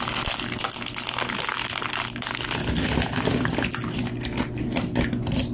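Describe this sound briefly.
Hands handling small hard-plastic toy doll accessories and a plastic toy carry case: scattered clicks and light clatter of plastic on plastic, with stretches of crinkling from a plastic bag.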